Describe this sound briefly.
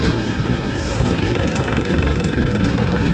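Farm tractor's diesel engine running as the tractor pulls a trolley.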